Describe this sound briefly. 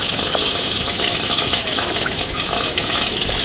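Steady watery wash at the pond's edge, with a few short sharp pops as fish rise to the surface. A high buzzing pulses on and off above it.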